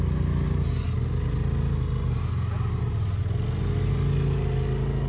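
Off-road vehicle's engine running at a steady low speed, its pitch wavering slightly.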